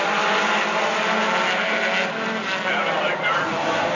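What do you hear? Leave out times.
A pack of pure stock race cars running hard together, many engine notes overlapping.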